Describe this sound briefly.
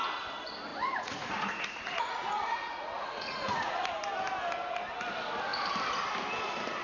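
Live basketball game in an echoing gym: a ball bouncing on the hardwood floor, short sneaker squeaks on the court, and spectators' voices and calls throughout.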